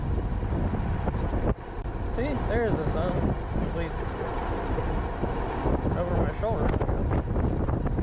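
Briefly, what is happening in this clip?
Wind buffeting the microphone on a moving e-bike, a loud, gusting rumble over steady riding noise.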